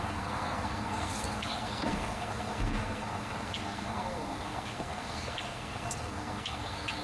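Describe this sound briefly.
Honey bees buzzing steadily around weeping cherry blossoms, with scattered short bird chirps.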